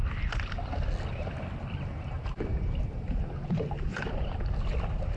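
Small waves lapping against the side of a drifting boat, with a steady low rumble and a few light clicks.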